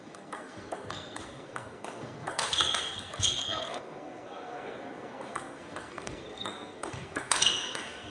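Table tennis ball clicking in a rally: a quick series of sharp ticks as the celluloid-type ball bounces on the table and is struck by the rubber-faced bats, with hall reverberation.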